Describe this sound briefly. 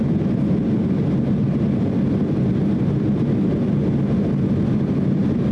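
Steady cabin noise inside an Embraer E170 climbing after takeoff: an even, low drone of its wing-mounted GE CF34-8E turbofan engines mixed with rushing airflow.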